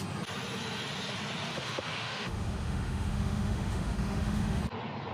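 Tyre, road and wind noise inside the cabin of a 1970s muscle car converted to Tesla electric drive as it drives down the drag strip, with no engine note. The roar drops away abruptly near the end.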